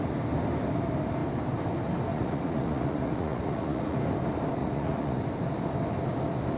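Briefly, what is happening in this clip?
Streetcar (Inekon Trio) running along its track, heard from inside the car.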